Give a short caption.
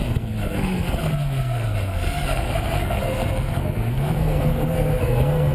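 Nissan Laurel C35's engine heard from inside the cabin while drifting hard, the revs climbing and dropping again and again through the slides.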